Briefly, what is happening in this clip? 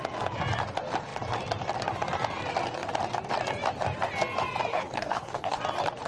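Hooves of carriage horses and mounted escort horses clip-clopping on a paved road, many irregular knocks, over the chatter of crowd voices.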